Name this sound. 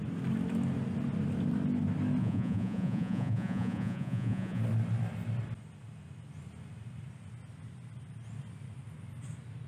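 engine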